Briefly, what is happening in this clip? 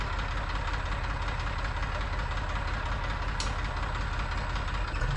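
An engine running steadily with an even, fast low chugging.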